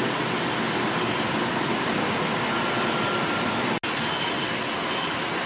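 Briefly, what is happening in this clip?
Stationary steam engines running in an engine hall: a steady, loud mechanical noise of moving machinery, changing at three cuts between engines.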